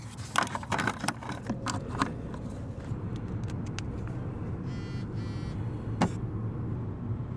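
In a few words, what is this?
handling noise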